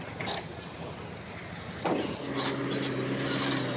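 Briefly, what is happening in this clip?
Diesel engine of a heavy earthmoving machine working. Sharp knocks and clanks come in the first part.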